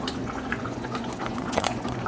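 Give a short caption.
Pot of goat meat and tamarind soup (sinampalukang kambing) simmering, with a steady bubbling and scattered small pops of bubbles bursting at the surface.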